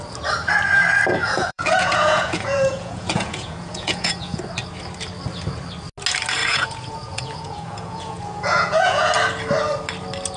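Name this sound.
rooster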